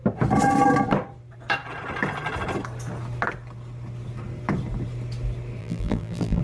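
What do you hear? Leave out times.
Kitchen clatter of dishes and utensils being handled: a series of sharp clicks and knocks.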